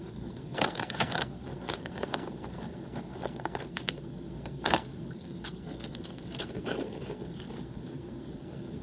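Crunching and chewing on baked cheese puffs. A quick run of crunches comes about a second in, and the sharpest single crunch about halfway through, then softer chewing.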